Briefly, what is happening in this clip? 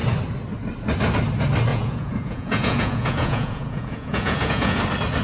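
Double-stack intermodal train rolling past.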